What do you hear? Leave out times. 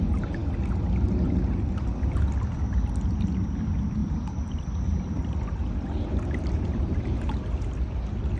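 Floodwater pouring steadily out of a concrete culvert and running down a narrow channel in the grass.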